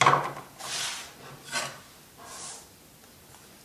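A short breathy sound, then three brief rubbing scrapes under a second apart as a clear acrylic quilting ruler and tailor's chalk are handled and slid over cork fabric on the work table.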